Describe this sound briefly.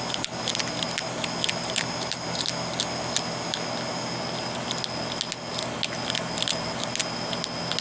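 Young Virginia opossum chewing dry cat food.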